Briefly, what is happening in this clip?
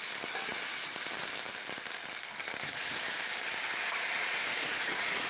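Chicken pieces sizzling steadily in a hot pan of fried onion, spice and tomato masala, with a few faint knocks as the pan is stirred.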